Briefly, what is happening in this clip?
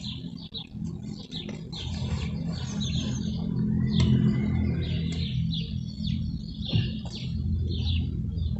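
Several small birds chirping and twittering in quick short calls, over a steady low hum.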